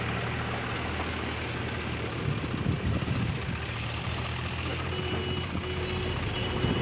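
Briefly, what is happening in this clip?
JCB backhoe loader's diesel engine running steadily as the machine works.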